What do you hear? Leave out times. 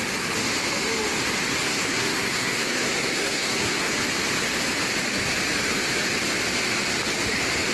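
Twin waterfalls pouring into a rock pool, a steady, even rush of falling water.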